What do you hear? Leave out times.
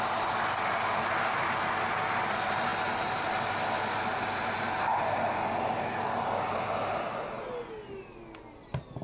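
Vacuum cleaner running with a steady motor whine and rush of air as its brush nozzle is drawn through a cat's fur, the airflow shifting as the nozzle moves.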